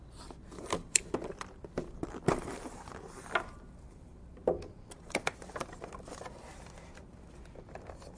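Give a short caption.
A cardboard box being cut open with a small knife and its lid and flaps lifted: scattered scrapes, rustles and clicks of cardboard and tape.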